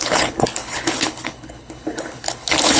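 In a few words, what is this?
plastic bag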